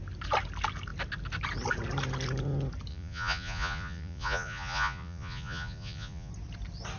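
Water splashing, sloshing and trickling in a plastic basin as hands scoop it over and rub a wet cat, in many short irregular splashes.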